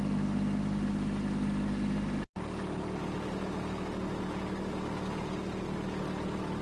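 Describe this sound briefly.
Compact tractor engine running steadily while the tractor is driven, heard close from the operator's seat.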